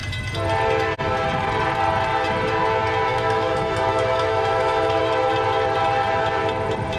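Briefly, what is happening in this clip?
Diesel locomotive rumbling as it approaches.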